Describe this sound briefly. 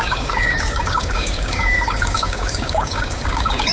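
A small forest creek trickling, with songbirds chirping and singing over it and a low steady rumble underneath.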